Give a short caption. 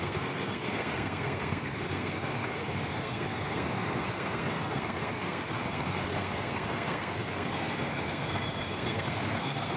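Light helicopter running on the ground with its rotors turning: a steady, loud rotor and turbine noise with a thin high whine, unchanging throughout.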